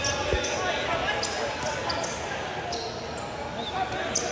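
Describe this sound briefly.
Pickup basketball game noise in a gym: a ball bouncing on the hardwood floor and many sharp knocks under indistinct shouting from the players, echoing in the large hall.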